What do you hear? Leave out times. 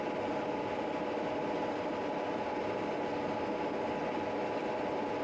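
Brown & Sharpe No. 2 milling machine's spindle starting up and running steadily at 1200 RPM, its gearing giving a steady whine of several tones, while a carbide drill bores through a hardened hand file.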